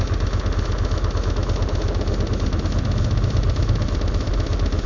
cologne, deutz mülheimer str, gebäude, visual sound festival, michael vorfeld - koeln, deutz mülheimer str, gebäude 9, visual sound festival, marcus schmickler
soundmap nrw: social ambiences/ listen to the people - in & outdoor nearfield recordings